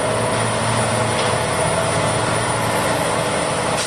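Fishing boat's engine and machinery running with a steady, loud drone and a constant hum in the fish-sorting space, with a brief click about four seconds in.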